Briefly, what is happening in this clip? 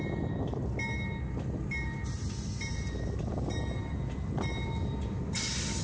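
CSX diesel-electric freight locomotives moving slowly past.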